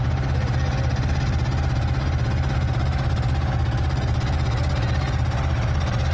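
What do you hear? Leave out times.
Small tandem road roller's engine running steadily with a low, rapid throb.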